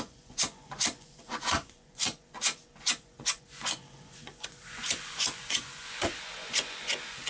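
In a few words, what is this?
clicking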